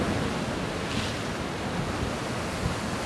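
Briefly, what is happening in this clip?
Sea waves washing against a harbour breakwater, with wind buffeting the microphone.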